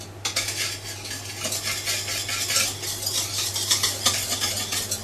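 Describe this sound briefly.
Small hand whisk beating sifted cocoa powder into a foamy egg, sugar and honey batter in a mixing bowl.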